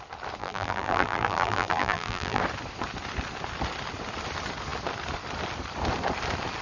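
Choppy sea waves washing and splashing at the water's edge in uneven surges, with wind rumbling on the microphone underneath.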